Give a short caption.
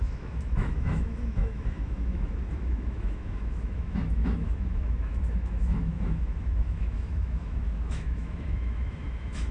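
Keisei 3050-series electric train running at speed, heard from inside its front cab: a steady low rumble, with pairs of clicks as the wheels cross rail joints.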